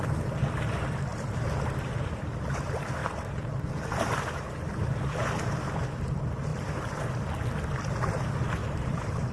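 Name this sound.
boat engine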